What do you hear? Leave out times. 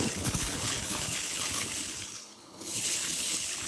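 Vacuum cleaner running.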